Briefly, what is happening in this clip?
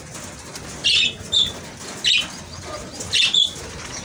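A flock of budgerigars chirping and calling in short, repeated high notes.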